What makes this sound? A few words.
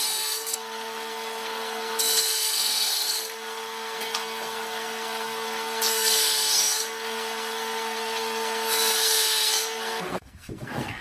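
table saw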